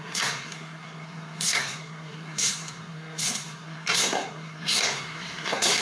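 Ratchet wrench clicking in seven short strokes, about one a second and coming a little quicker near the end, as it works a stuck nut.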